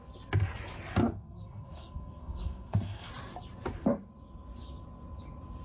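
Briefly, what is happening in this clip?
Wooden knocks and clatter as chunky pine bed slats are handled and set down, about half a dozen sharp strikes spread through the moment. Small birds chirp in the background.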